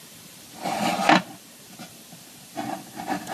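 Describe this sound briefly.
Hands turning a plastic figure on its base: rubbing and scraping.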